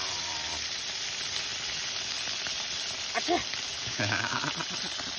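Minestrone soup sizzling and bubbling hard in a very hot cast-iron skillet over a wood fire as it is poured in, a steady hiss.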